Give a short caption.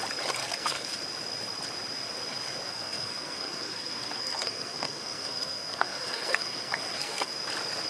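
Shallow rocky stream rushing and burbling, with occasional splashes of wading feet.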